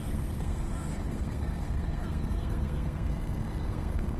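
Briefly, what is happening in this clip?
Electric brushless motor of a 1/8-scale VRX-1 RC truggy whining as it accelerates over asphalt: a few short high-pitched whines rising in pitch.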